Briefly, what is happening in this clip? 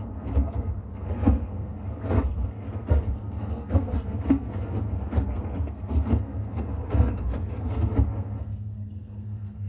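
Siemens iQ700 front-loading washing machine in its main wash: the drum tumbles a load of shirts through water with a steady low hum and irregular sloshing and thudding.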